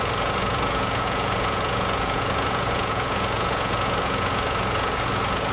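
Steady mechanical running noise with a low hum, a fine rapid flutter and a faint thin high tone: an old film projector running.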